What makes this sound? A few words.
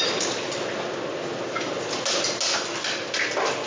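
metal tools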